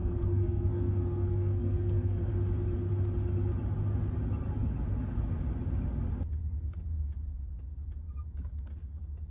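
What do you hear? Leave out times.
Car driving at road speed heard from inside the cabin: a steady low rumble of tyres and engine with a faint even drone.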